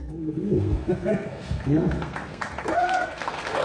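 A seated audience clapping, with voices calling out and cheering over the applause.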